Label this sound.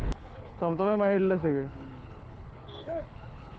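car horn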